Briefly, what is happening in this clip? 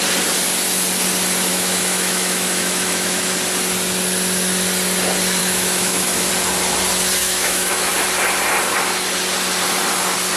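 Pressure washer running steadily: a constant motor hum under the loud hiss of the high-pressure water jet blasting caked mud off a car's body panels.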